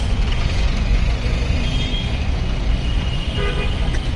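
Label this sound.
traffic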